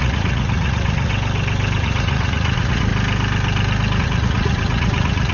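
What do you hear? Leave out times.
Compact tractor engine running steadily.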